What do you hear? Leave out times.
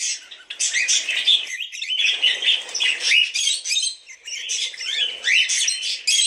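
Cockatiels chirping in a steady stream of short, high chirps and calls.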